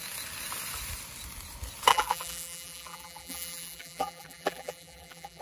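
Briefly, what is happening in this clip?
Chicken breast sizzling in a small frying pan on a single-burner camping gas stove.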